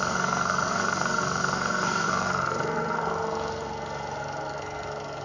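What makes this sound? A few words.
power tool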